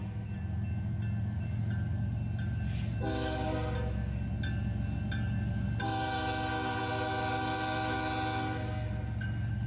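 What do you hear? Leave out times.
BNSF GE ES44AC diesel freight locomotive approaching a grade crossing, its engine rumbling steadily as it sounds its air horn in four chords: long, long, short, long, the standard grade-crossing warning, with the last blast held longest.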